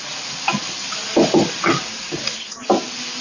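Food sizzling in a hot frying pan, with a utensil scraping and knocking against the pan several times as it is stirred.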